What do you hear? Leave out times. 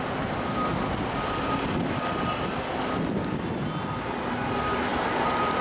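A fire engine backing up.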